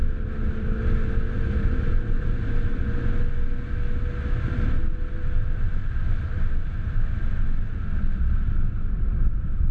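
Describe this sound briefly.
Gato del Sol solar race car at speed: a steady electric motor whine over heavy road and wind rumble.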